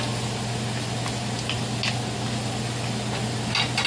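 Thick-cut bacon frying in an enameled Dutch oven over medium-high heat: a steady sizzle with scattered sharp pops and ticks, a quick cluster of them near the end.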